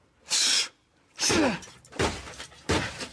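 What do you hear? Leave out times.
Rusted exhaust being worked loose under a car.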